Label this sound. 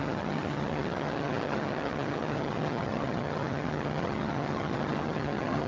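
stream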